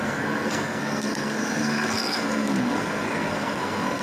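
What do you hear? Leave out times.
Emergency-vehicle siren wailing.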